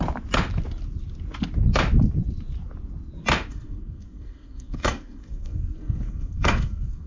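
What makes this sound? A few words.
knocks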